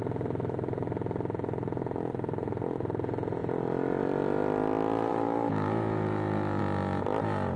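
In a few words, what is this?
motorcycle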